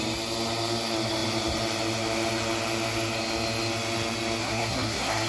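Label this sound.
drone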